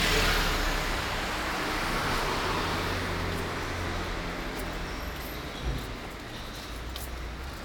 Ascolto il tuo cuore, città. I listen to your heart, city. Several chapters **SCROLL DOWN FOR ALL RECORDINGS ** - Morning (far) walk AR with break in the time of COVID19 Soundwalk
"Morning (far) walk AR with break in the time of COVID19" Soundwalk
Chapter CXVIII of Ascolto il tuo cuore, città. I listen to your heart, city
Thursday, July 16th, 2020. Walk to a (former borderline far) destination. Round trip where the two audio files are joined in a single file separated by a silence of 7 seconds.
first path: beginning at 11:13 a.m. end at 11:41 a.m., duration 27’42”
second path: beginning at 11:57 p.m. end al 00:30 p.m., duration 33’00”
Total duration of recording: 01:00:49
As binaural recording is suggested headphones listening.
Both paths are associated with synchronized GPS track recorded in the (kmz, kml, gpx) files downloadable here:
first path:
second path:
Go to Chapter LX, Wednesday, April 29th, 2020: same path and similar hours.
Torino, Piemonte, Italia, 16 July 2020, ~11:00